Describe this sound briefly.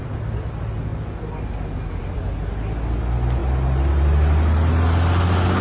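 Roadside traffic noise.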